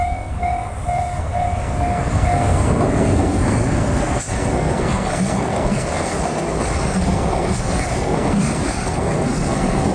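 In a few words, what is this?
freight train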